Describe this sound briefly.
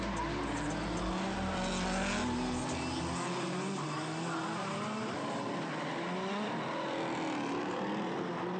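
Drift cars' engines revving hard, their pitch rising and falling over and over, with tyre squeal.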